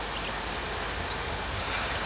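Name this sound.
train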